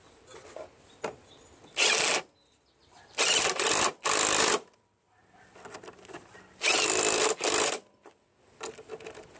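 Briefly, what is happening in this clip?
Cordless impact driver whirring and hammering in about eight short bursts as it drives the bolts of a mower's gearbox cover.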